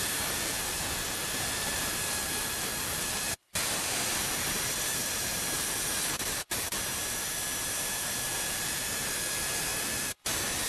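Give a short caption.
Pneumatic air hammer chattering against the cast-iron ram of a Bridgeport milling machine, chipping off the old paint.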